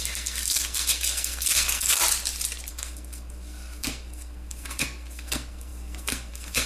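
Trading cards being handled and flicked through by hand, with foil pack wrappers crinkling: short scattered rustles and clicks, busiest around one and a half to two and a half seconds in, over a steady low hum.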